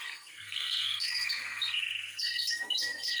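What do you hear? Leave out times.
Domestic canary singing: long phrases of rapid trills and rolls broken by short pauses, with a few brief clear held whistle notes.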